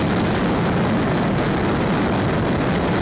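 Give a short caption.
Freefall wind rushing over a skydiving camera flyer's helmet camera, loud and steady.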